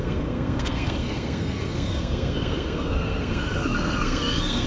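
A car running, a steady low rumble of engine and road noise with a faint whine that wavers in pitch above it.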